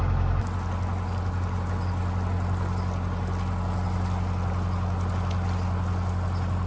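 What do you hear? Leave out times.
Narrowboat's diesel engine running steadily while cruising.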